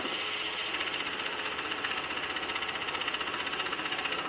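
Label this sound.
lathe and bandsaw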